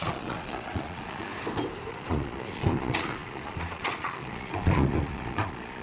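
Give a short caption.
Mercedes refuse truck running at the kerb while its Zoeller rear bin lift raises and tips a wheelie bin. A string of sharp knocks and clatters comes from the bin banging against the lifter.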